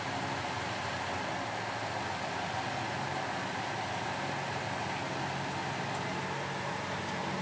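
Philips SL 202 front-loading washing machine spinning, a steady motor hum under an even rushing noise from the turning drum.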